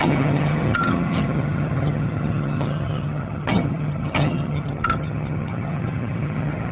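Several sharp metallic clinks of a cross lug wrench and wheel nuts as a wheel's lug nuts are worked loose on a mini truck, over steady background noise.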